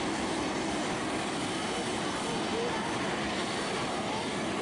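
Distant jet engine noise from a Boeing 747-400's four turbofans at takeoff thrust on the takeoff roll: a steady, even rush with no change in level.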